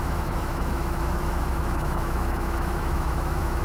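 Narrowboat's engine running steadily while under way, a constant low hum with a steady drone.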